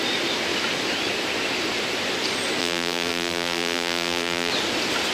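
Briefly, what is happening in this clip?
Steady rush of river water flowing at a dam, with a few faint clicks and brief high chirps over it.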